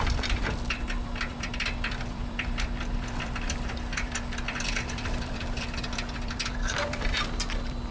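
Light, irregular clicks and ticks of hands handling a small plastic door switch and its wiring inside a metal furnace housing, with a faint steady hum underneath.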